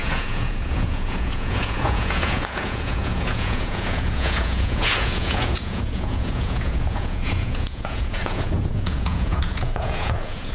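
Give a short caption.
Sheets of paper rustling and being handled on a table close to the microphones, in a series of short bursts, over a steady low rumble.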